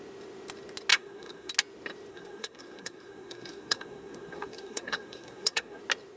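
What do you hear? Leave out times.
Metal shears snipping the edge of a Zildjian ZBT bronze cymbal to trim away a cracked section.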